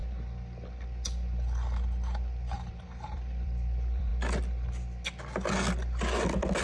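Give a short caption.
A metal spoon chipping and scraping hard frost in a small freezer.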